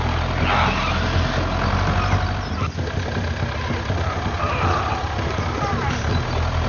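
Tractor engine sound running steadily, with brief voice-like sounds over it about half a second in and again near four and a half seconds in.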